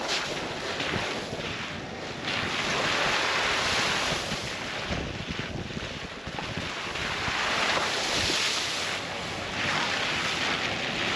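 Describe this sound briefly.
Wind rushing over the microphone of a camera mounted outside a moving Ford Bronco, a dense steady roar with small swells. It is mixed with tyre noise from driving over slush, mud and gravel.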